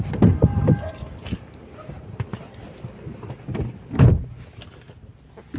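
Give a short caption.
A car door is opened.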